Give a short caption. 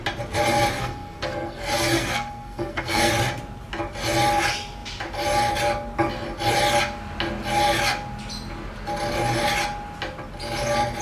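Flat hand file rasping across the steel of a knife blade clamped in a vise-held filing jig, cutting the bevel in regular back-and-forth strokes.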